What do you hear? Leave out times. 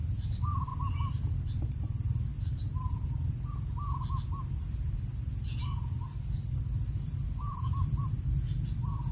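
Steady high-pitched insect trill.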